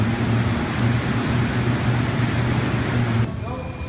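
Assault air bike's fan wheel whooshing as it is pedalled hard, a steady rush of air with a low hum underneath. It cuts off suddenly about three and a half seconds in.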